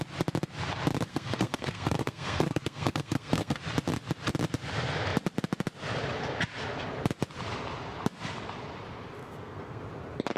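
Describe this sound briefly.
Daytime fireworks display: a dense, continuous barrage of aerial shell bursts and crackling.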